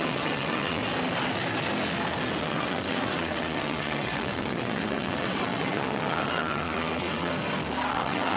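Live hardcore punk band playing loud distorted guitars, bass and drums, overloaded into a steady dense roar on a camcorder microphone, with shouting near the end.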